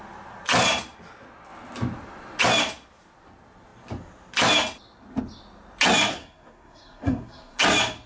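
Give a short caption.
Cordless HiKoki nailer firing nails into pine stair spindles.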